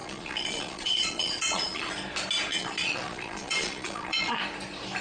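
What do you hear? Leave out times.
Metal spoon and fork clinking and scraping against ceramic plates while spicy noodles are eaten, in a dozen or so short, ringing clinks at irregular intervals. A steady low hum runs underneath.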